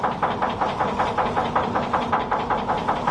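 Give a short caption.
Torpoint Ferry, a chain ferry, running under way.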